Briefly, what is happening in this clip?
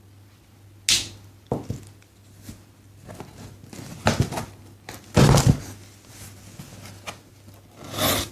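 Parcel contents being unpacked by hand.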